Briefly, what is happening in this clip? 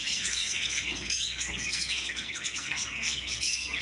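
A flock of budgerigars chattering and chirping without a break in aviary cages.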